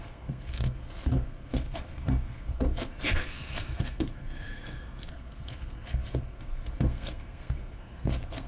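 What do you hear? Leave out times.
A MoYu Meilong 10x10x10 speed cube being turned one-handed.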